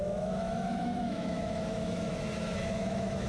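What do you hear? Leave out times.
A 5-inch FPV quadcopter's T-Motor F40 Pro II 2600kv brushless motors whining in flight, heard from the onboard camera over a heavy rush of prop wash and wind.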